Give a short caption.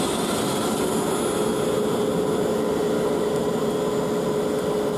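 London Northwestern Class 350 Desiro electric multiple unit moving along the track.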